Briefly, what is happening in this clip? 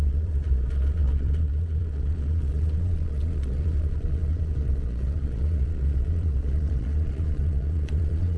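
A large boat's engine running with a steady low rumble as it moves along.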